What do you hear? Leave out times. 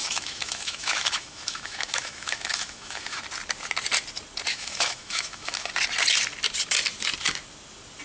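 Small cardboard box of Lamy ink cartridges handled and opened: faint, irregular crinkling and rustling of paperboard with light clicks.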